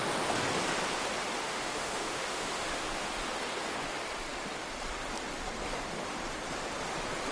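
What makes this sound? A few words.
ocean waves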